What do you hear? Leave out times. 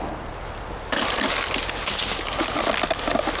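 Plastic packaging crinkling as it is handled.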